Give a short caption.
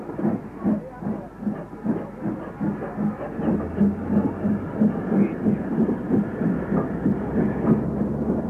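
Steam locomotive working hard: a quick, rhythmic chuffing from the exhaust with hiss.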